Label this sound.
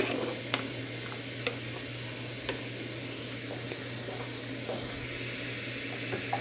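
spoon stirring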